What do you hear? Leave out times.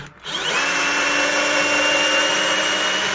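Counterfeit Bosch GSR 18-2-LI Plus cordless drill/driver running in reverse, backing a long wood screw out of a timber block.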